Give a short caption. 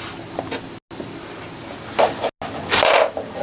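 A hamster dragging a bone-shaped dog biscuit across a wooden floor: a few short scrapes and knocks of the biscuit.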